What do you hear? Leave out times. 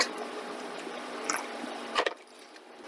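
Computer keyboard typing in short scattered runs of keystrokes.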